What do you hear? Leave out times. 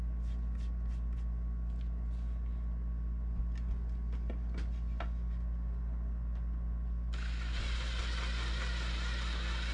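DeWalt cordless drill with a countersink bit cutting countersinks into teak trim.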